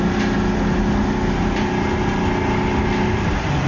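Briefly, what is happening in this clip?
Motorboat engine running steadily under way.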